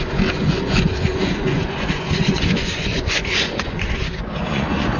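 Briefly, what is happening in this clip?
Bicycle riding heard from a mounted camera: a steady low wind rumble on the microphone.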